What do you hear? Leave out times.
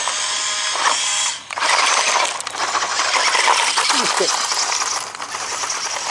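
Toy radio-controlled off-road buggy's small electric motor and plastic gearbox whirring as it drives over gravel.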